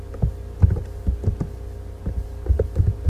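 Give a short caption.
Typing on a computer keyboard: irregular keystrokes in short clusters with brief pauses between.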